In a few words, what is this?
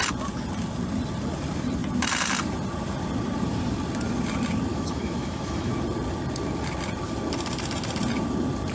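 camera shutter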